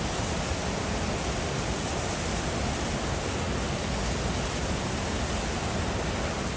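Water pouring from a dam's spillway gates and rushing down the river below: a steady, even rush of water noise that fades out near the end.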